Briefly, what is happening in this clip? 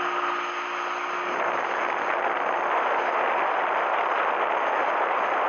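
Fishing boat running at speed: a low engine drone under the rush of wake spray and wind.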